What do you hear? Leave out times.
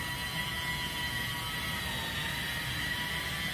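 Electric car polisher running with a steady high whine over a low rumble.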